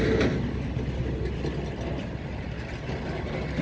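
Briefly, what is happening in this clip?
Freight train of open-top gondola wagons rolling past, with a steady rumble and sharp wheel clacks over the rail joints.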